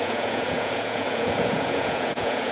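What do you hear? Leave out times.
Steady, even hiss of background noise, such as a room fan or recording noise.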